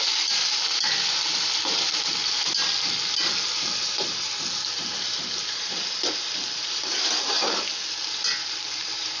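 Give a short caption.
Sliced onions sizzling in hot oil in a steel pot, with a spoon stirring them and knocking and scraping against the pot in irregular clicks.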